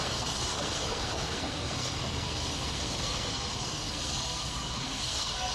Soundscapes > Urban
Sitio de construccion desde la ventana, a 50m. Construction site from my window, about 50m away Recorded on Zoom F6 with Behringer C2 pair on ORTF